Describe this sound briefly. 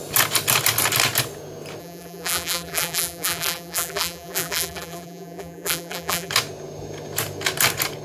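Akedo Warriors battle base and figure clicking: rapid clatter of hard plastic as the joystick is worked, the figure's punching arm striking a toy training dummy.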